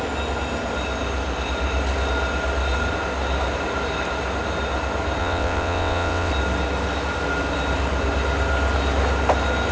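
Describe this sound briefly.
VIA Rail F40PH-2 diesel locomotive pulling slowly into a station stop: a steady low diesel rumble under a constant high-pitched whine.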